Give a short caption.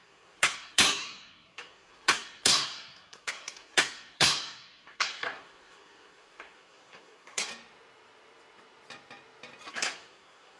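A hammer striking a sheet-metal patch panel, which is being hammered down over the table edge. It lands irregular sharp blows in clusters, each ringing briefly.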